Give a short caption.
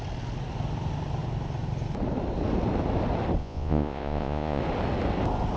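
Street traffic with motorcycle and scooter engines running, heard from a moving motorcycle as a loud, steady, noisy rumble.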